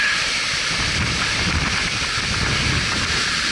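Steady roar of a large waterfall heard from above, with wind buffeting the microphone as a low rumble through the middle.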